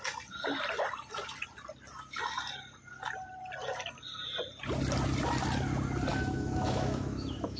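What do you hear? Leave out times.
Shallow creek water trickling and splashing in small scattered bursts.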